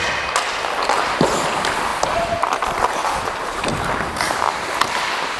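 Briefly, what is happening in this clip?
Hockey skates scraping and carving on the ice, with several sharp clacks of sticks and puck during play.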